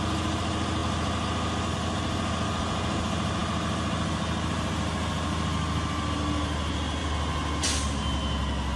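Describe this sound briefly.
Cummins M11 diesel engine of a dump truck running steadily while the hydraulic hoist raises the dump bed.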